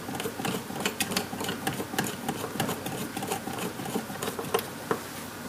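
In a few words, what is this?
extruder parts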